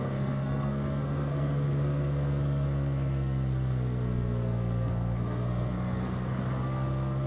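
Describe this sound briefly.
BMW F800R parallel-twin motorcycle engine running while riding. Its pitch rises and falls several times as the throttle is opened and closed through the bends.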